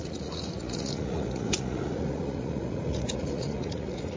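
Low, steady rush of surf and wind, with a few sharp clicks scattered through it.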